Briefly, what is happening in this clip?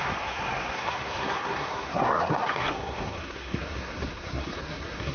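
Steady wind and road noise of riding along a paved road.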